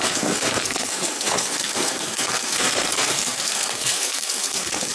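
Crampons kicking into and scraping on frozen-waterfall ice: irregular sharp crunching knocks, several a second, loudest about one and a half seconds in and again near three seconds.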